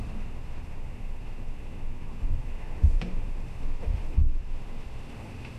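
Low rumbling noise on the microphone with a few dull thumps, dying away near the end.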